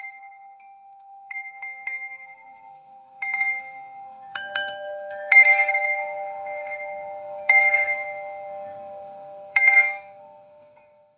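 Chimes ringing: a few clear metal notes of different pitch struck at irregular moments and left to ring on. The loudest strikes come about five and a half, seven and a half and nine and a half seconds in, and the ringing dies away near the end.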